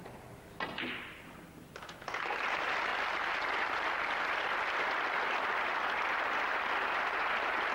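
A snooker shot: two sharp clicks of cue on cue ball and ball on ball about half a second in, a few lighter ball clicks, then the audience applauding steadily from about two and a half seconds in.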